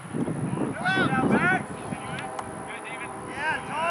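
Ultimate frisbee players shouting to each other during play: short, high-pitched yells about a second in and again near the end.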